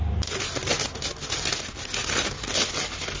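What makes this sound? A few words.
plastic sleeve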